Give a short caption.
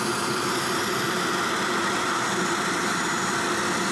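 A model jet's turbine running with a high whine that wavers up and down in pitch as the RC L-39 taxis.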